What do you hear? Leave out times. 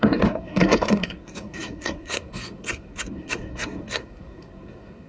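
A toothbrush scrubbing a small plastic model part.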